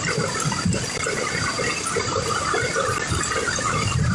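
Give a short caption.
Rushing floodwater torrent, a steady churning roar of fast-moving water with an uneven low pulsing beneath it.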